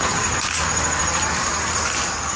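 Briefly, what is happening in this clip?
Insects keeping up a steady high, continuous buzz over a rural background, with a few faint scattered clicks or rustles.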